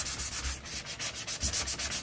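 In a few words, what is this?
sanding sponge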